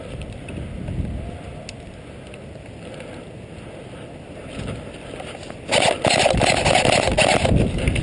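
Low rustling of dry brush and grass close by. About two-thirds of the way in, an airsoft rifle fires several rapid bursts of sharp cracks for about three seconds.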